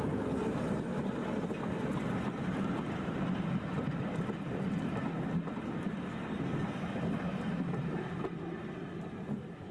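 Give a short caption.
Class 08 diesel shunter's English Electric six-cylinder engine running as the locomotive approaches and passes close by at low speed.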